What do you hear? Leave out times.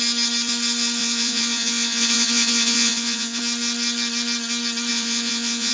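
Small benchtop belt sander running with a steady motor whine and sanding hiss as the maple pipe stem is worked against the narrow belt.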